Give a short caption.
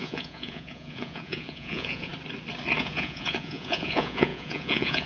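Close-miked chewing of lobster tail meat.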